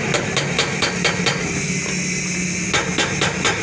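Hammer blows on a metal tube drift held on a bearing in a motorbike wheel hub, driving the bearing into its seat: a quick run of about seven taps, a pause of about a second and a half, then five or six more.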